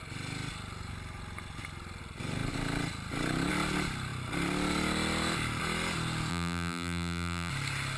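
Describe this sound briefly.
Speedway motorcycle's single-cylinder engine at hard throttle.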